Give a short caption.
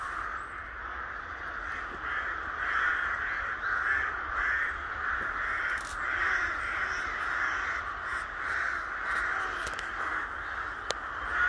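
A large flock of crows cawing high in the trees, many birds calling over one another in a dense, unbroken chorus.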